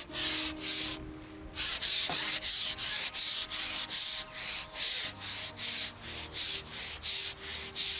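Loud rhythmic rasping, like rubbing or scraping, about three to four strokes a second, with a hissy edge.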